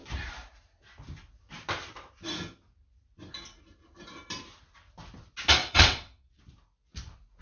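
Rummaging: objects knocked about and shifted in an irregular run of short clatters and rustles, the loudest a little after five and a half seconds in.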